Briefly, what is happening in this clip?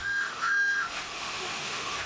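Battery-powered toy Thomas the Tank Engine train running along plastic track, its small motor and wheels giving a steady mechanical whir and rattle.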